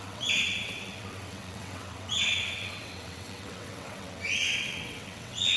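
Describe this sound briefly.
Eurasian otter calling over and over.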